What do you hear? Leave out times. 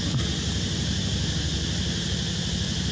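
Steady high-pitched chorus of forest insects droning without a break.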